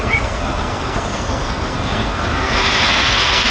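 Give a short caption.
LBSCR A1X Terrier 0-6-0T steam tank locomotive working in the distance, a steady low rumble under songbirds trilling and chirping in several spells.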